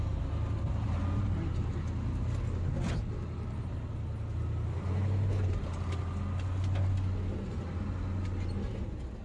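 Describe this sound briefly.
Off-road truck engine running under load, heard from inside the cab as it crawls over rough ground.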